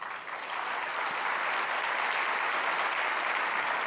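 Audience applauding, swelling during the first second or so and then holding steady.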